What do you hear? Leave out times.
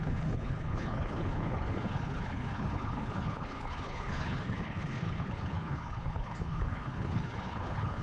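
Boat engine running under way, with water rushing along the hull and wind on the microphone. A few sharp knocks come now and then.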